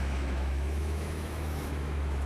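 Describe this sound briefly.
Street traffic with a diesel semi-trailer truck running close by: a loud, steady low engine rumble.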